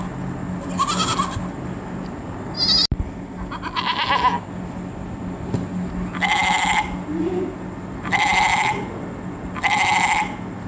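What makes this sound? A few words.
goat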